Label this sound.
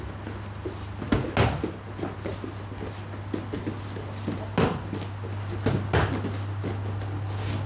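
mitt strikes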